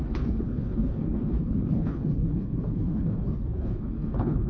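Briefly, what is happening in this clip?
Hanoi–Saigon sleeper passenger train running, heard from inside the carriage: a steady low rumble with a few faint knocks from the wheels and carriage.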